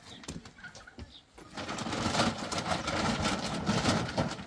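A large woven plastic sack rustling and crinkling loudly as it is picked up and handled, starting about one and a half seconds in.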